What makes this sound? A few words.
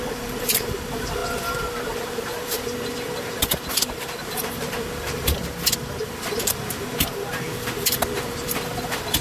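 desoldering pump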